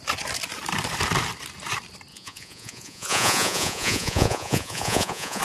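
Dry fallen leaves crackling and rustling as someone moves and steps through forest leaf litter, louder in the second half.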